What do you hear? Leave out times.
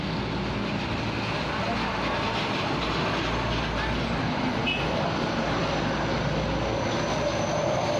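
Road traffic: trucks passing close by one after another, engines and tyres making a loud, continuous noise that swells as each one goes past.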